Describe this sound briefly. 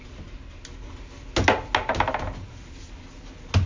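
A series of knocks and thumps in a small room.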